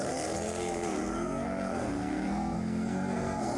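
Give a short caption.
Car engine revving up and down again and again.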